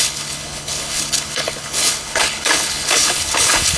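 Dry leaf litter and brush crunching in a run of sharp rustles, coming more often and louder from about one and a half seconds in, loudest near the end.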